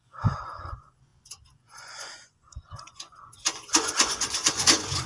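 Rusty wire mesh being pulled and scraped off a metal cage frame by hand: a few scattered rustles and scrapes, then from a little past halfway a denser run of crackling clicks and metal scraping.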